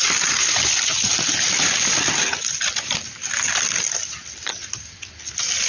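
Dry leaf litter and grass rustling and crackling as a hand reaches in and pulls a wild mushroom from the forest floor. The crackles are busiest in the first few seconds and quieten about halfway through.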